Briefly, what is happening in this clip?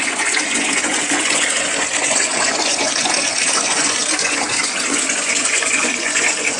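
Bathtub faucet running, a steady stream of water splashing onto the tub floor around the drain.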